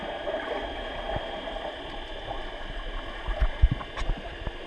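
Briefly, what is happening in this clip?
Underwater sound in a swimming pool: a steady hum of several high tones under a wash of water noise, with scattered knocks and splashing as swimmers move and dive to the bottom.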